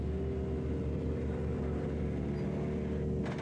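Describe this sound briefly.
Citroën DS3 WRC rally car's turbocharged 1.6-litre four-cylinder running at low revs as the car rolls slowly.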